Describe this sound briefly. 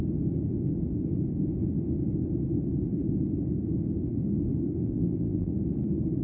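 Airliner cabin noise during the climb after takeoff: the steady, deep rumble of the engines and airflow heard inside the passenger cabin.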